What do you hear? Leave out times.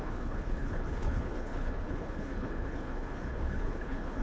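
JR Central 117 series electric multiple unit running along the line, heard from inside the cab: a steady rumble of wheels on rail and running gear, with faint light ticks.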